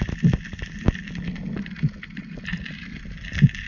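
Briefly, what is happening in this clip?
Underwater sound through a camera's waterproof housing: a steady crackle of scattered faint clicks.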